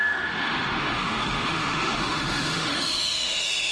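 Rocket belt (jetpack) in flight: a steady, rushing hiss with a high whistle. About three seconds in, the whistle gives way to a falling whine.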